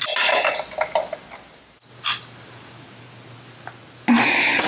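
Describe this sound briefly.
A few separate clinks and knocks of a drinking glass and its metal straw being handled and set down, with quiet between them.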